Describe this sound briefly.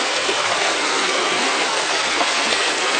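Flowing stream: a steady, even rush of running water.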